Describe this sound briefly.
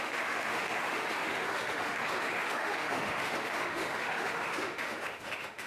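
Audience applauding.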